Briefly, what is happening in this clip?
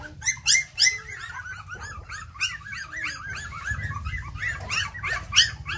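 Puppies yipping and whining in a fast, near-continuous run of short high-pitched cries, with a few sharper yelps standing out.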